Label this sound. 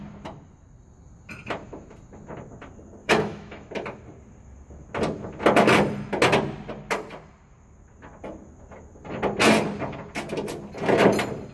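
van door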